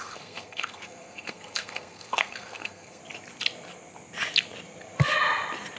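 Close-up chewing of crispy fried chicken: irregular crisp crunches from the mouth, with one louder, longer sound about five seconds in.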